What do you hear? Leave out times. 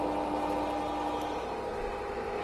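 Milling machine spindle turning a twist drill through a metal part held in a vise, fed at a slowish speed: a steady motor and spindle hum with the drill's cutting noise.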